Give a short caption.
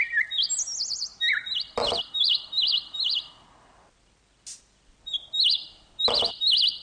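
Small bird chirping in quick repeated calls, broken by three sharp knocks.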